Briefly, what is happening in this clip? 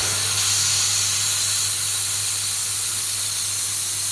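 Stainless-steel electric fogger machine running, its motor whining with a steady hiss of spray.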